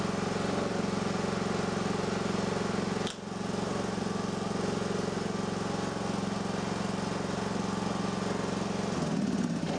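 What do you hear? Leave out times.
A Honda generator's small single-cylinder petrol engine runs steadily under test. Its output reads a bit low on voltage and hertz.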